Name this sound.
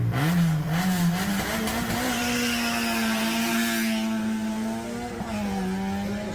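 car engine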